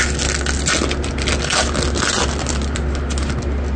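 Foil trading-card pack wrapper being torn open and crinkled: a run of crackling rustles, loudest about one, two and two-and-a-half seconds in, dying away near the end.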